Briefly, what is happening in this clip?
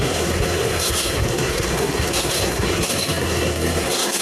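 Cordless impact wrench hammering in about seven short bursts on the bolts of a motorcycle's rear-wheel sprocket.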